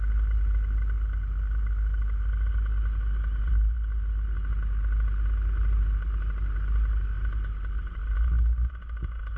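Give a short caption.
Paramotor engine and propeller running steadily under power.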